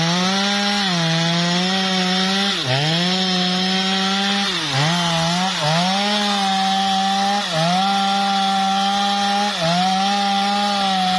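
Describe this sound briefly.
STIHL MS 250 two-stroke chainsaw at full throttle, cutting through a teak log.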